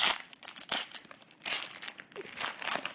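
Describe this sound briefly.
Foil wrapper of a 2010-11 Upper Deck Artifacts hockey card pack being crinkled and torn open by hand.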